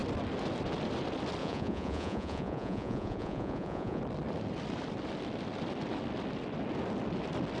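Strong wind blowing across the microphone: a steady rushing rumble from a gusting wind of about 20 miles an hour.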